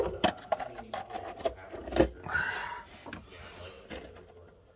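Valve cover being lowered onto the cylinder head and worked into place: a string of irregular clicks, knocks and light rattles, the loudest knock about two seconds in.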